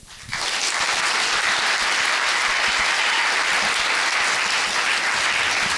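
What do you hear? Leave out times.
Audience applauding.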